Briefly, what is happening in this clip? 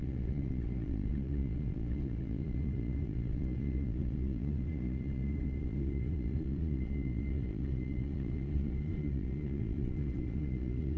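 Boeing 767-300ER's jet engines at takeoff thrust during the takeoff roll, heard inside the cabin beside the wing: a steady loud low rumble with a thin, even high whine over it.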